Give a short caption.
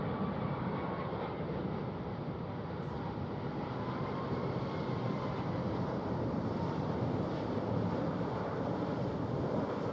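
Jet engines of a Boeing 777 airliner on final approach and landing: a loud, steady rush with a whine that wavers up and down in pitch.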